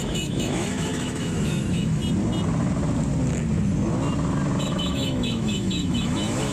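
Several motorcycle engines running and revving together as a group of bikes rides past, their pitches rising and falling over one another.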